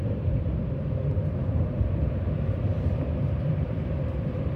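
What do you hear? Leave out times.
Tram running along the track, heard from on board: a steady rumble with a constant low hum over it.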